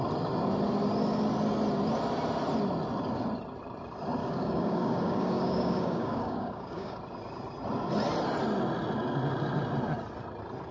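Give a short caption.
Simulated diesel engine of a remote-controlled model truck and bus, rising and falling in pitch through repeated revs, with a few short sharp sounds in between.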